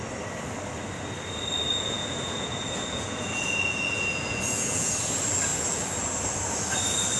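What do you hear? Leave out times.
Freight train of autorack cars rolling past on a curve: a steady rumble of steel wheels on rail.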